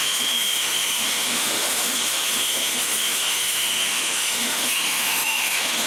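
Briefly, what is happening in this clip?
A belt grinder running with a steel knife blade held against the belt, grinding steadily.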